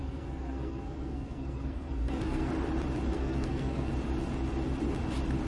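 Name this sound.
background hum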